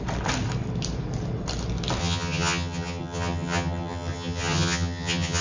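Light clicking and rustling of small items, such as costume jewelry, being handled, with a cluster of sharper clicks near the end.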